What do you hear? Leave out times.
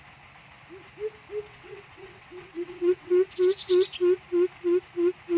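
Coucal hooting.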